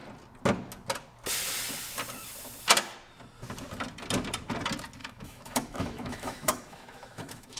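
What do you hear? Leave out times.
Hand-work on a heater box under a vehicle's dashboard: scattered clinks, knocks and rustles of parts and fasteners being handled.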